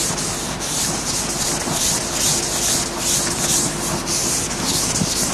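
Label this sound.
chalkboard eraser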